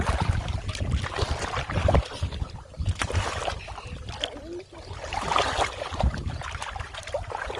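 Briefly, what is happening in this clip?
Splashing and sloshing in shallow water in irregular bursts: a large fish thrashing in a flooded rice paddy while it is grabbed by hand.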